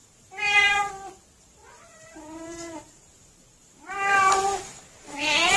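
Domestic cat meowing several times, short calls about a second apart, the last one rising in pitch.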